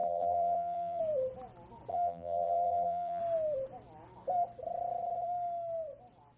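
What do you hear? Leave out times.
White crested domestic pigeon cooing.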